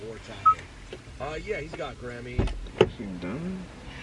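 A faint, indistinct voice in a car cabin, with two sharp knocks less than half a second apart in the second half.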